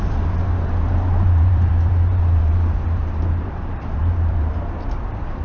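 Low, steady rumble of road traffic, fading a little near the end, with a few faint clicks over it.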